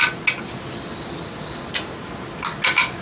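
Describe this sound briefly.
Scattered small metallic clicks and taps of screws and washers being handled and fitted to a drill stand's metal base plate.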